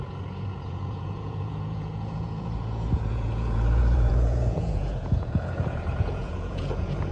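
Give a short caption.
Motor vehicle engine running steadily, slowly growing louder.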